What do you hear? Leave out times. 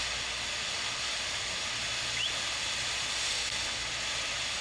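Steady rush of the FlowRider's thin sheet of water pouring up over the riding surface, with a low hum underneath.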